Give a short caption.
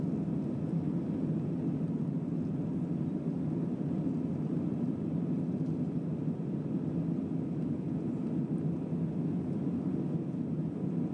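Steady engine and airflow noise inside the cabin of an Airbus A319 climbing just after takeoff: a loud, even, low drone of the jet engines at climb power with the rush of air, unchanging throughout.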